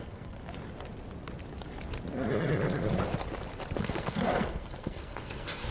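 Agitated horses whinnying and stamping on a TV drama soundtrack, played back quietly and growing louder about halfway through.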